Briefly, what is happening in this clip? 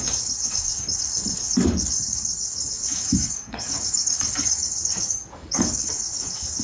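Kittens playing and wrestling on a laminate floor around a spring-mounted mouse and track toy: scattered soft thumps and scuffles.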